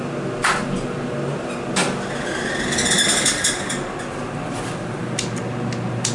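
Montgomery/Otis hydraulic elevator stopping at a floor: a couple of sharp clicks, then the car's sliding doors running open over a steady low hum. More clicks come near the end as the door-close button is pressed.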